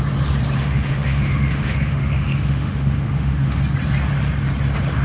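A young macaque's faint squeaks in the first two seconds, over a steady low hum.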